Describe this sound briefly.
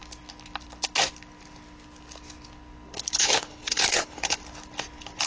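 Football trading cards being handled and slid against each other: scattered short clicks and swishes.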